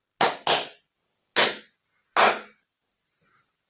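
Four hand claps beating out a set rhythm: two quick claps close together, then two single claps spaced just under a second apart.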